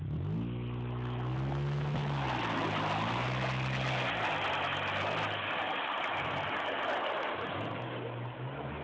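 2001 Honda Civic coupe EX's 1.7-litre four-cylinder engine revving, its pitch climbing and falling, fading mid-way and coming back near the end, under a loud steady rushing noise.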